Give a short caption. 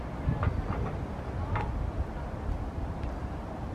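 Outdoor ambience: a low, uneven rumble, with a few light clicks and taps scattered through it.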